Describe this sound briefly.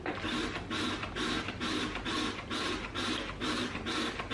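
A trigger spray bottle of glass cleaner squeezed over and over, squirting into a small plastic bottle.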